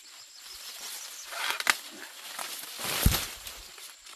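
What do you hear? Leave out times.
Ears of corn being snapped off their stalks and dropped into a bucket among rustling corn leaves.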